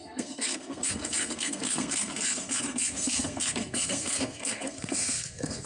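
Rough metallic scraping in quick repeated strokes, several a second, as a T-handle socket wrench is worked on a bolt at the headlight and bumper mount.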